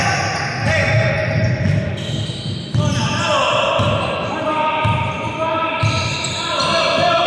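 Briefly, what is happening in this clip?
Live basketball game sound in an echoing gym: the ball bouncing on the hardwood court amid players' voices calling out on the court.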